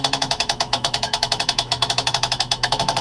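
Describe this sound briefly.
Boat trailer's hand winch being cranked.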